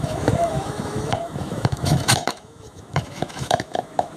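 Irregular light clicks and knocks of kitchen handling: a metal spoon tapping against a plastic margarine tub and a glass baking dish, the sharpest knock about halfway through.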